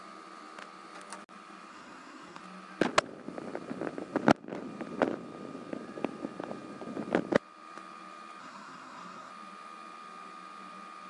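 A steady appliance-like hum with a thin high whine. From about two and a half to seven and a half seconds in it is broken by a run of sharp clicks, knocks and rustling.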